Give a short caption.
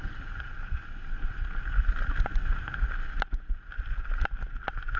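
Mountain bike descending a dirt trail at race speed: tyres rumbling over the ground and wind buffeting the microphone, with a steady high buzz and scattered knocks and rattles from the bike hitting bumps.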